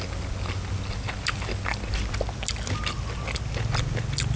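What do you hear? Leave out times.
A person chewing and crunching food close to the microphone, with crisp bites scattered irregularly throughout.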